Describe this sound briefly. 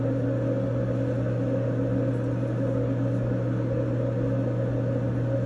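Bathroom exhaust fan running with a steady, even hum.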